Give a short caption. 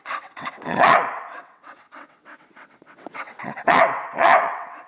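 Dog giving short loud barks, seven in all, some singly and some in quick pairs, with rapid panting between them.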